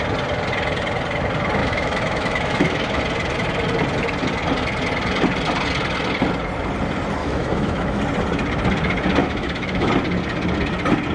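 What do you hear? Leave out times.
Diesel locomotive D1842 ticking over at the head of its train of coaches.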